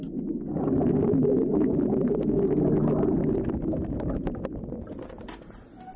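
Muffled underwater water noise from a submerged camera, a gurgling, bubbling rush with many faint crackling clicks that swells and then fades away. Near the end a single sharp drum hit, a frame drum struck once.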